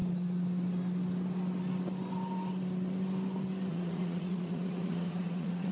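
Honda S2000's four-cylinder engine running at high, steady revs under way on a race track, holding one droning note.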